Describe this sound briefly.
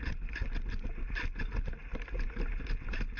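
Downhill mountain bike ridden fast over rough trail, heard from a GoPro on the bike or rider: a constant low wind rumble on the microphone with dense rattling and clattering of the bike over the ground.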